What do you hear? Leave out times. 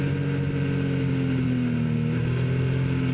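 Motorcycle engine running hard, its pitch rising and falling continuously through a lap. There are a few sudden sharp drops in pitch that climb back up.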